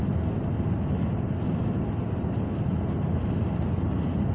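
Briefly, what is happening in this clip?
Steady low road and engine noise heard inside a moving car.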